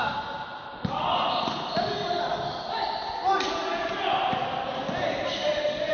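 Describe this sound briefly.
Indoor basketball game: a ball bouncing on the court amid players and spectators calling and shouting, with no clear words, all echoing in a large gym hall.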